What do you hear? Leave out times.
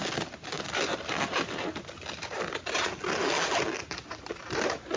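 Latex modelling balloons being twisted and worked together by hand, rubbing and squeaking against each other with small crinkly clicks.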